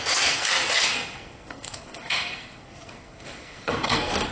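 Ryobi cordless power tool run in short bursts on a gearbox bell housing bolt, about four quick bursts in the first second, a single click a little after two seconds and another short burst near four seconds.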